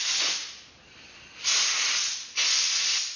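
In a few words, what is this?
spray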